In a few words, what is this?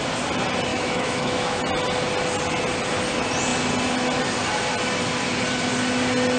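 machine shop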